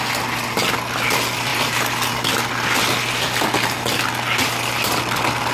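Motorised toy car track booster running with a steady low hum, with irregular sharp clicks and clatters of toy cars being launched and rattling along the plastic track.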